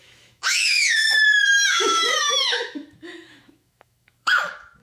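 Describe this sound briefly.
A toddler's high-pitched squealing laughter.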